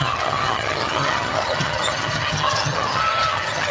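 A basketball being dribbled on a hardwood court, several separate bounces at an uneven pace, over the steady background noise of an arena.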